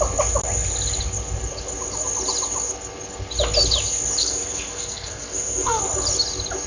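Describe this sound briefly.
Bushveld ambience: several small birds chirping and trilling over a steady, high-pitched insect drone.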